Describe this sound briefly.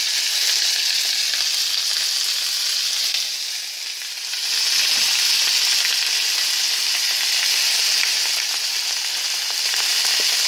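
Pork ribs sizzling as they fry in oil in a nonstick pan: a steady hiss that dips briefly a few times.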